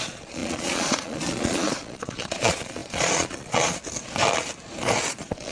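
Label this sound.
ice chewing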